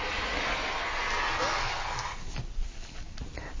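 45 mm rotary cutter blade rolling through cotton fabric along a ruler edge onto a cutting mat: a steady scratchy hiss for about two seconds. A few faint clicks and taps follow as the cut ends.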